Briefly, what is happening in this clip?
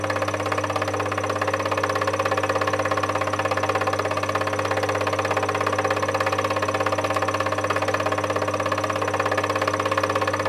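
Film projector running at a steady speed: an even mechanical whir with a constant hum underneath that does not change at all.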